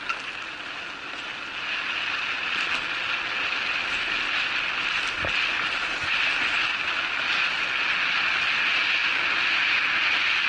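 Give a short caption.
Electric bike riding along a dirt trail.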